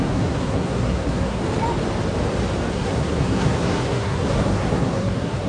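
Ocean surf breaking and washing in over a rocky shore: a steady, continuous rush of waves and foam.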